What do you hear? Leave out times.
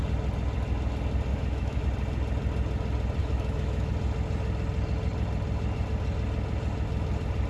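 Engine of a ride-on Thomas the Tank Engine miniature locomotive running steadily at rest.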